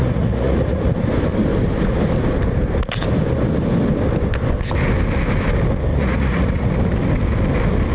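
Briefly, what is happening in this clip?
Wind buffeting an action camera's microphone while a kiteboard planes fast over choppy water: a loud, steady rush with no let-up.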